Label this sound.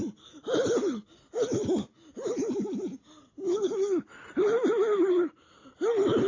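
human voice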